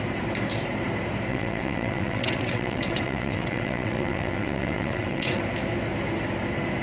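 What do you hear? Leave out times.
Steady machinery hum with a faint constant high whine, broken by scattered light clicks and taps of small parts being handled.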